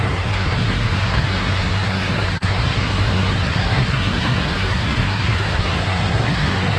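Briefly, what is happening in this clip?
Loud, steady in-flight noise of a propeller aircraft heard from aboard a chase plane: a low engine and propeller hum under a rushing hiss of airflow.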